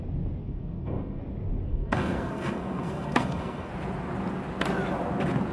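Tennis balls being struck with rackets: several sharp pops a second or so apart over a steady low outdoor rumble.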